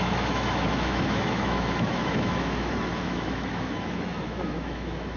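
Diesel locomotive engine running with a low, steady drone as the locomotive rolls past. The sound fades slowly in the second half as it moves away.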